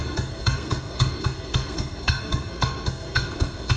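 Stuart Sirius model steam engine running on compressed air: a steady, even beat of sharp exhaust puffs and clicks, about four a second, alternating louder and softer.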